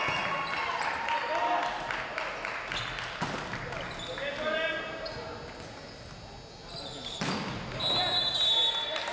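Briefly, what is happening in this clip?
Indoor volleyball play in a large gym: the ball being struck and bouncing on the wooden floor a few times, amid players' shouted calls, all echoing in the hall.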